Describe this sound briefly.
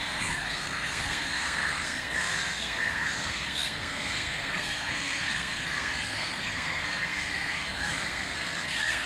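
A black-headed gull colony calling: a dense chorus of many overlapping calls, steady in level.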